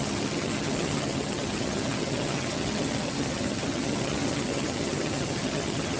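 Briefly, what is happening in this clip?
Large radial aircraft engine on a test stand, turning a four-bladed propeller.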